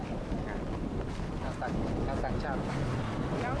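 Wind buffeting the microphone outdoors: a steady low rumble, with faint voices in the background and speech starting again near the end.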